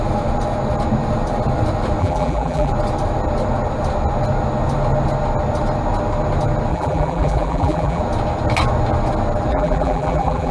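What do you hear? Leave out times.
Tatra T3 tram running on rails: a steady rumble with a constant motor whine.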